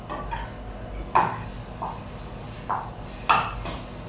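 Wooden spoon knocking and tapping against a small metal saucepan while stirring: six or so sharp taps with a short ring, irregularly spaced, two of them much louder than the rest.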